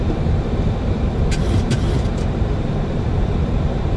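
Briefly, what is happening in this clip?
Steady cockpit noise of a Boeing 737-800 in descent.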